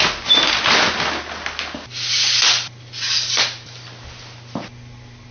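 Rustling and light knocks of belongings being moved and packed by hand, then two brief whooshing rustles and a single click over a faint steady hum.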